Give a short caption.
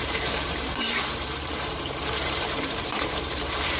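Fish head frying in a thick onion-and-spice paste (being fried down, kosha style), sizzling steadily as a metal spatula stirs it.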